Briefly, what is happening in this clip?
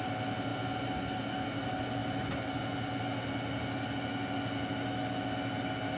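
Rollback tow truck's engine running with its hydraulics engaged: a steady hum with a pitched whine over it as the winch draws a compact tractor up the tilted bed and the bed is brought back level.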